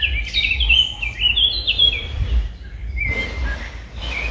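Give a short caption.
Several songbirds singing in woodland.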